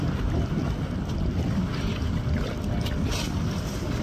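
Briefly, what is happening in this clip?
Wind buffeting the microphone: a steady, loud low rumble with no clear tone in it, and a few faint clicks in the upper range.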